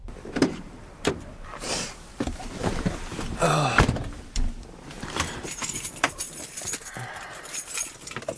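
Handling noise inside a car: rustling and a string of clicks and knocks, with jangling keys and door sounds, as someone settles into the front seat. A short gliding squeak or creak comes about three and a half seconds in.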